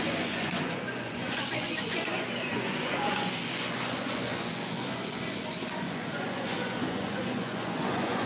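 Three bursts of sharp hiss from a pressurised air jet, the last about two and a half seconds long, each cutting off suddenly. Beneath them runs the steady hum of sewing machinery.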